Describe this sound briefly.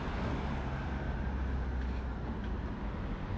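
Road traffic driving past on the bridge carriageway, cars and vans going by, with wind noise on the microphone.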